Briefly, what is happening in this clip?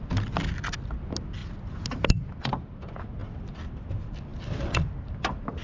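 Blue polypropylene rope being untied from a canoe strapped to car roof bars: the rope rubs and slides over the bars and foam pads in irregular rustles, with several sharp clicks.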